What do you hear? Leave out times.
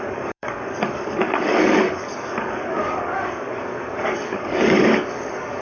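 Handling noise as a sewer inspection camera is worked down the pipe: two brief rubbing swishes and a couple of sharp clicks over a steady hiss.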